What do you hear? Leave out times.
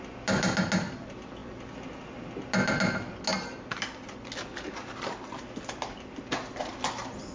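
Kitchen utensils clinking and clattering, a metal spoon knocking against a dish.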